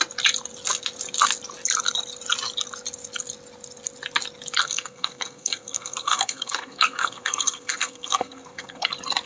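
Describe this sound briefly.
Close-miked chewing of crispy battered fried chicken wings: irregular crunches and wet mouth clicks coming in clusters, with a faint steady hum underneath.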